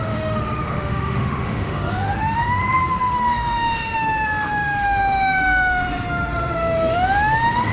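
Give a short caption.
Fire truck's Federal Q mechanical siren winding up and coasting slowly down in long cycles, four wind-ups in all, over the truck's engine running, growing louder as the apparatus approaches.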